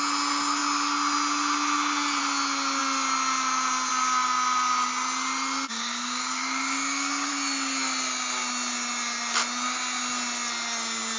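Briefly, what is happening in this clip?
A handheld rotary tool runs steadily with a small wheel pressed against the steel comb plate of an old manual hair clipper, cleaning the metal; its whine dips and wavers a little under pressure.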